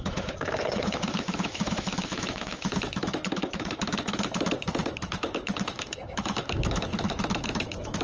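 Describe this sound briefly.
A stud-welder dent puller and slide hammer pulling dents in a car's steel rear quarter panel: a fast, irregular run of sharp clicks and metal knocks.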